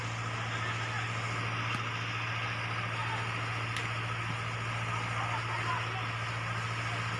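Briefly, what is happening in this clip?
Outdoor volleyball rally: voices of players and spectators over a steady low mechanical hum, with a few sharp knocks of the ball being struck.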